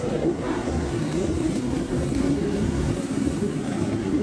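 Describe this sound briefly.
Pasundan passenger train running, heard from inside a coach: a steady rumble of wheels on the rails, with a few faint, short tones.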